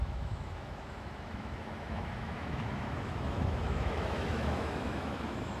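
A car passing by, its rushing noise swelling from about two seconds in and fading toward the end.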